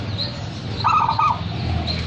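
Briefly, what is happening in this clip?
Zebra dove (perkutut) cooing.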